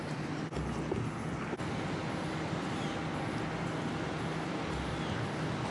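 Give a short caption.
Steady low hum of an idling vehicle engine over outdoor traffic noise, with a few brief low rumbles.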